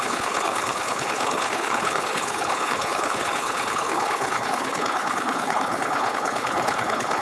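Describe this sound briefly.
Gold Dancer shaker table running dry on battery power, shaking dirt through a 100-mesh screen in a bucket classifier: a steady, fast mechanical rattle.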